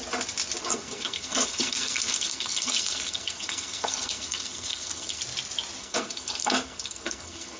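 Coated chicken sticks frying in shallow oil in a nonstick pan, a steady sizzle and crackle. Over it comes the clatter of a slotted metal spatula knocking and scraping against the pan as the pieces are lifted out, loudest about one and a half seconds in and twice more near the end.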